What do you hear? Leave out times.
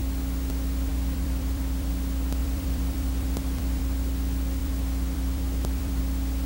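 Steady low electrical hum with a faint hiss, unchanging throughout; no engine or track sound.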